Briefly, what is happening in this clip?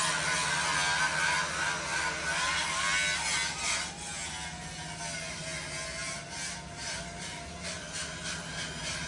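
A power tool's motor running and buzzing, its pitch wavering as it works under load.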